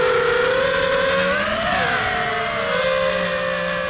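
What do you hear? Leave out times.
FPV quadcopter's brushless motors and propellers whining, the pitch rising and falling with the throttle.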